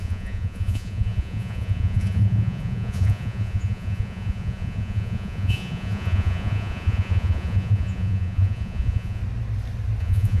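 Off-road 4x4 truck engine running at low revs, swelling and easing as it crawls, with a few sharp clicks.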